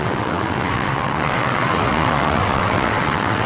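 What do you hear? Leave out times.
Steady traffic noise from a busy multi-lane highway, many cars and trucks passing together, with gentle swells as vehicles go by. It is a sound level of 80 dBA at the roadside.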